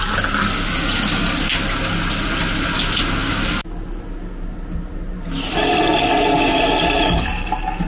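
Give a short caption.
Water running from a bathtub mixer tap as its lever handle is turned on and off.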